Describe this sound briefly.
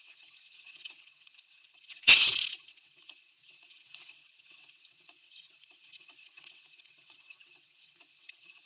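Kayak paddle working slow creek water.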